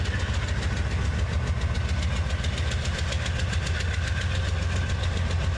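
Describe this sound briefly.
Diesel-electric freight locomotive passing under load: a loud, deep engine rumble with a rapid, even pulse.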